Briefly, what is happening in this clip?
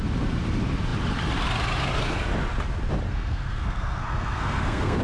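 Strong wind buffeting the microphone.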